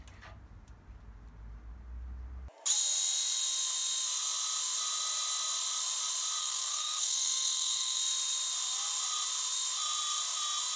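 Portable band saw cutting half-inch mild steel square tubing: the blade makes a steady, high-pitched screech in the steel, starting about three seconds in after a few faint clicks. The blade is dull, by the maker's own caption.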